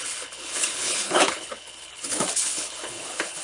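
Plain brown cardboard box being opened by hand, a carded action figure sliding out of it: a few short cardboard scrapes and rustles with light taps, the loudest about a second in.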